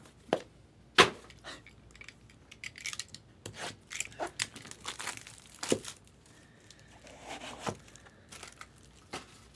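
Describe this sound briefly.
Plastic wrap crinkling and tearing off a Topps Dynasty card box, mixed with sharp knocks of the cardboard boxes being handled and set down.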